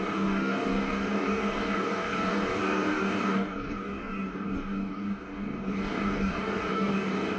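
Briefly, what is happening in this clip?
A dirt-track race car's engine running hard, heard from inside the cockpit with tyre and wind noise.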